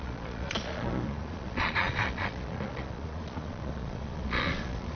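Soft breathing sounds from a person in a quiet small room: a short cluster about two seconds in and another near the end, with a faint click under a second in.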